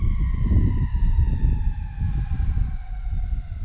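A siren holds a steady pitch for about a second, then slides slowly and evenly down for the rest of the time, over the rumble of wind buffeting the microphone.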